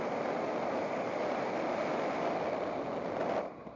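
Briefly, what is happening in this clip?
Wind noise from the airflow of a paraglider in flight, rushing over the pilot's pod harness and the camera microphone. It is steady, swelling and easing with the turns and gusts.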